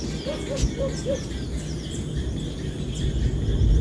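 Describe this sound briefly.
Open-air hilltop ambience: wind rumbling in gusts on the microphone, birds chirping, and a steady high insect buzz.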